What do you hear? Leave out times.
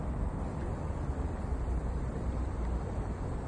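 Steady rushing noise of a fast-flowing stream, heaviest in the low end.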